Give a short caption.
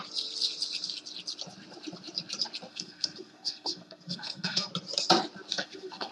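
Crepe batter being beaten in a mixing bowl.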